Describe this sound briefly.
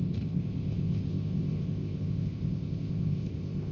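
Steady cabin noise inside an airliner taxiing after landing: an even low hum with a steady drone from the engines and air systems.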